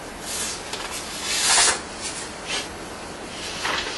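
Paper pages of a script rustling as they are picked up and handled: four soft, short rustles about a second apart, the loudest about one and a half seconds in.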